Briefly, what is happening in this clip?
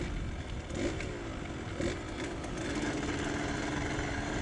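Yamaha DT 125 X's two-stroke single-cylinder engine running while being ridden. Its revs rise and fall in short swoops.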